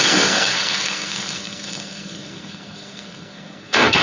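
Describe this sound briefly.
Omelette sizzling in a hot frying pan.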